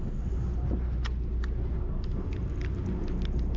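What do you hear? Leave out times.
Steady low rumble of the fishing boat's engine running.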